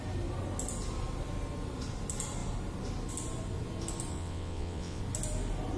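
Computer mouse clicking: short, sharp clicks about once a second, over a faint low hum.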